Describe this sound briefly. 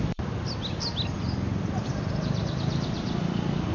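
Outdoor ambience.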